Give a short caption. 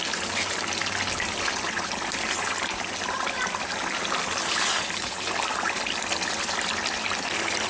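Oily beef tripe curry bubbling as it simmers in a pan on a gas burner.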